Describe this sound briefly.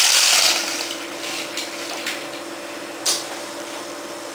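Rustling and scraping noises of someone moving about, over a steady low hum.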